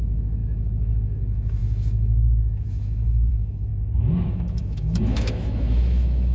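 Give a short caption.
Lincoln Town Car heard from inside the cabin, its engine and road noise a steady low rumble as it drives.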